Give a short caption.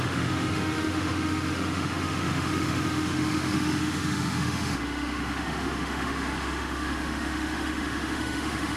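LiuGong 4180D motor grader's diesel engine running steadily under load.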